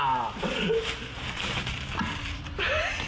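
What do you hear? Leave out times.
Men laughing and chuckling.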